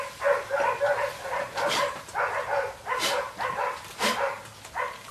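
A dog barking over and over in a quick run, about three barks a second, stopping about four and a half seconds in.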